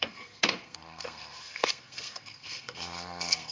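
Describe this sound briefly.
Metal spoon stirring beef larb and herbs in a metal pot, knocking and clinking against the pot several times.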